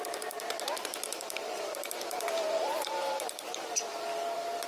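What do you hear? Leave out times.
Wooden stakes being sharpened to points with a blade.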